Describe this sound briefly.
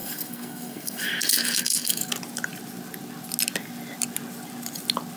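Plastic Lego bricks being handled and pressed together.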